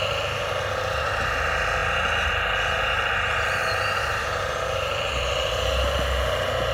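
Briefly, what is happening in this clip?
Electric gear motors of a Huina RC excavator whining steadily as the boom, arm and bucket move.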